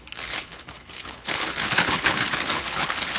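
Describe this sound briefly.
Plastic gallon zip-top bags crinkling as raw chicken wings are shaken in a dry seasoning rub.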